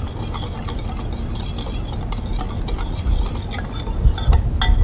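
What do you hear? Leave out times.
Wire whisk stirring a creamy marinade in a ceramic bowl: a soft, steady scratchy whisking.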